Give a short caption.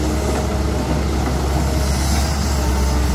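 Cat hydraulic excavator's diesel engine running steadily as the machine digs and swings. A few sharp knocks.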